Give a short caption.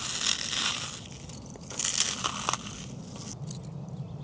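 Carbonized Twinkie halves, turned to brittle, porous charcoal, crushed and crumbled between the fingers: a dry, gritty crunching in two bouts.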